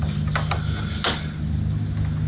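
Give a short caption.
Scattered sharp metallic clicks of a wrench and socket being worked on a motorcycle swingarm-area bolt, about six in all.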